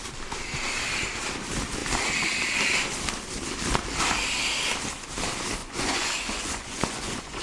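Nylon pump sack being squeezed and rolled down to push air into a Therm-A-Rest NeoAir XTherm Max inflatable sleeping pad: crinkling, rustling fabric in several separate pushes.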